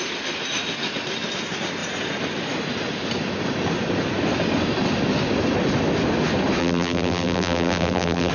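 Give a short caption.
Freight train hopper cars rolling past, steel wheels clicking over rail joints above a steady rumble.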